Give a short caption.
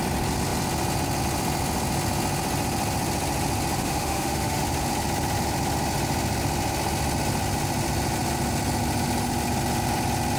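Fahr M44 self-propelled combine harvester's engine running steadily as the machine moves slowly.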